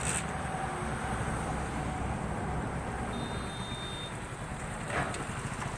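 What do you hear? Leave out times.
Motorcycle engine idling steadily.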